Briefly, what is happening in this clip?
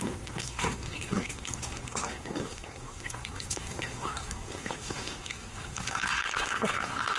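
Pomeranian eating small treats from a plate, a long run of quick chewing and licking clicks.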